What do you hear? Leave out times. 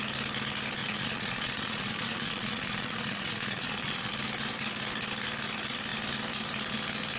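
Small petrol engine running steadily and belt-driving a grain grinding mill as soaked grains are fed into its hopper. It is a loud, even mechanical hum with a constant rushing noise from the mill.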